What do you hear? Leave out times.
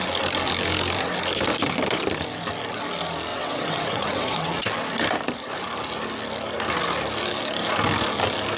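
Two Beyblade spinning tops whirring steadily on a plastic stadium floor, with sharp plastic-and-metal clacks each time they strike.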